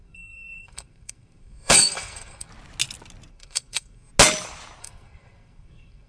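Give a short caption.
A short steady beep.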